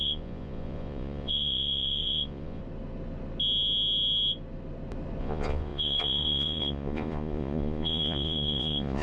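JCB Loadall 531-70 telehandler's handbrake warning buzzer beeping: a high tone about a second long, repeating every two seconds or so, sounding because the handbrake is off with the operator out of the seat. The telehandler's diesel engine idles underneath, with a few knocks in the second half.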